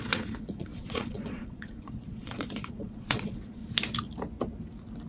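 A person chewing small Millions chewy candies, with faint, irregular wet mouth clicks and smacks.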